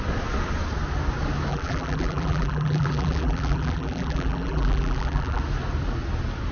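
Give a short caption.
Steady city street traffic noise on a wet road: a low rumble of vehicles.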